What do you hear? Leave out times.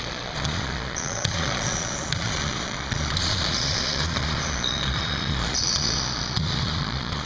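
Basketballs bouncing on a hardwood gym floor during play, with short high sneaker squeaks scattered throughout and players' voices underneath.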